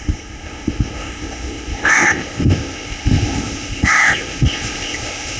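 A crow cawing: single harsh caws about two seconds in and again about four seconds in. Several soft low thumps fall between the caws.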